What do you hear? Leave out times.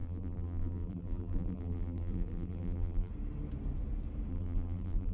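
Steady low rumble of engine and road noise inside a moving van's cabin, with a few faint clicks.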